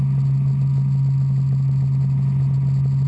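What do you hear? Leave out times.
Helicopter in flight, heard on board: its engine and rotors make a loud, steady drone with a strong low hum that holds unchanged throughout.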